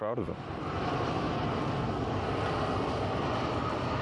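Twin-engine jet airliner on landing approach, gear down, its engines making a steady, even rushing noise that begins about half a second in.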